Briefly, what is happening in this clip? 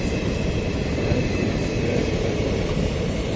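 Indian Railways ICF passenger coaches of an express train rolling past close by at speed: a steady rumble and rattle of wheels on the rails.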